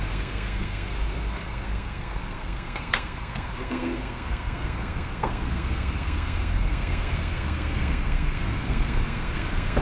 Zhongyang N. Rd., Beitou Dist. - Chat
Chat, Traffic Sound, Rainy days, Clammy cloudy, Binaural recordings, Zoom H4n+ Soundman OKM II